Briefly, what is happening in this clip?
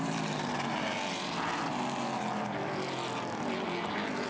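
A field of Pro Stock super late model race cars racing together, their V8 engines rising and falling in pitch as the cars pass and swing through the turns, several engines heard at once.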